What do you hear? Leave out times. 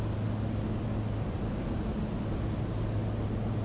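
Steady in-flight drone of a twin-engine Diamond DA62, a constant low engine and propeller hum under a steady hiss of rushing air.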